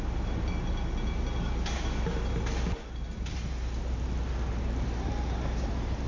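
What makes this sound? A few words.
street traffic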